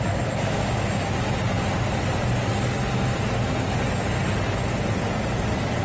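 Steady, loud roar of commercial jet airliner engines, with no clear rise or fall.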